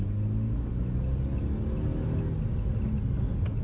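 Tata Nano's rear-mounted two-cylinder petrol engine pulling in first gear, heard from inside the cabin. Its pitch rises over the first two seconds as the car accelerates, then eases.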